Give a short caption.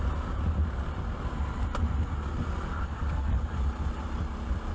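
Sodi RT8 rental kart's engine running hard at racing speed, heard from a camera mounted on the kart, its pitch rising and falling as the kart brakes and accelerates through the corners, over a heavy low rumble.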